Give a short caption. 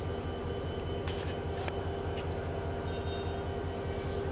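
Diesel locomotive engine running steadily.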